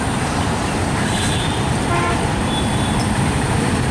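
ALCO diesel-electric locomotive running as it approaches slowly with empty oil tank wagons, a steady low engine rumble. A short horn toot sounds about halfway through.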